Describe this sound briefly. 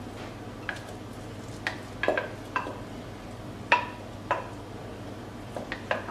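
Spatula tapping and scraping beetroot purée out of a glass blender jug into a pot of risotto: about a dozen irregular clinks and knocks, some ringing briefly, over a low steady hum.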